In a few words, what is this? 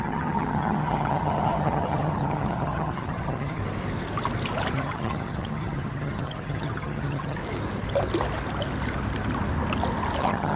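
river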